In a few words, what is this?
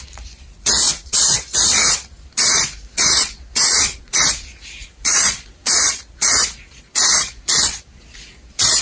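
spray can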